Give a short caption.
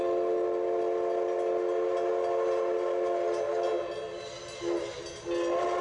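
Steam whistle of Everett Railroad No. 11, an ALCO 2-6-0 Mogul, blowing a chord in the grade-crossing pattern.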